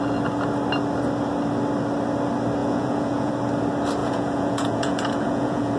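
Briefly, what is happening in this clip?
Light metal-on-metal clicks and taps as thumbscrews are picked up and set onto the studs of an aluminium holding fixture's top plate.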